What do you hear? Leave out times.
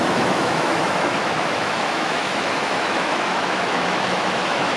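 Docklands Light Railway train running past on elevated track.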